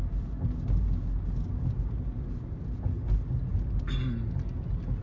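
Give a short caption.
A car driving, heard from inside the cabin: a steady low rumble of road and engine noise.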